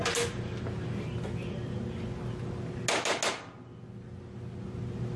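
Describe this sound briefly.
Handling noise from a Teflon MIG gun liner being pulled out and looped by hand: a soft rustle.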